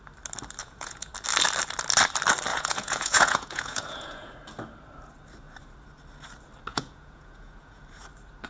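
A hockey card pack wrapper crinkling and tearing open for about three seconds, followed by a few light clicks as the cards are handled.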